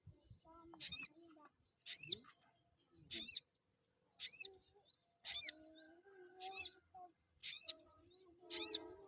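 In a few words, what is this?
sunbird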